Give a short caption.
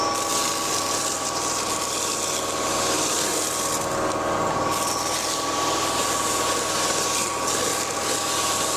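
580 Super Sucker gutter vacuum running steadily, its motor holding a constant pitch, with the rush of air through the suction tube swelling and fading as leaves are drawn up out of the gutter.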